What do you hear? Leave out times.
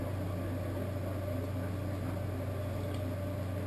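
Steady low hum with an even hiss over it: room tone, with no clear event standing out.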